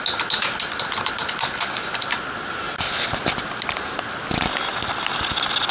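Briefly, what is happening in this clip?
Typing on a computer keyboard.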